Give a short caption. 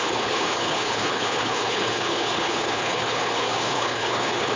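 1961 Gallis 310B coal-mine roof bolter running steadily, its dust-suction blower the loudest part: an even, unchanging hum and rush of air.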